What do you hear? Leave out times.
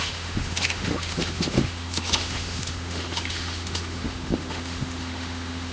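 A boat engine running steadily as a low hum, with water lapping and scattered short clicks over it.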